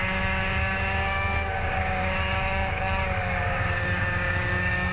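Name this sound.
go-kart engine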